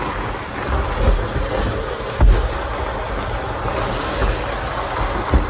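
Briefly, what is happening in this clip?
Wooden spoon stirring leafy vegetables through a thick okra soup in a metal pot.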